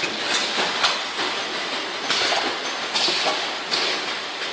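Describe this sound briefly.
Automatic cartoning line running: the case packer, tape case sealer and roller conveyors clatter and rattle steadily, with frequent clicks and knocks.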